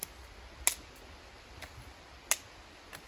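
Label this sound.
twigs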